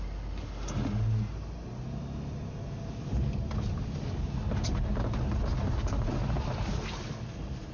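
A BMW E46's engine running at low revs, heard from inside the cabin while the car is being moved. The revs swell briefly about a second in and pick up again from about three seconds in, with a few light clicks.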